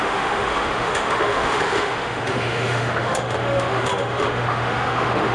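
A few sharp metallic clinks, the loudest two about three and three and a half seconds in, as the flexible stainless gas connector and its fittings are handled against the fryer. Underneath runs a steady noise with a low hum.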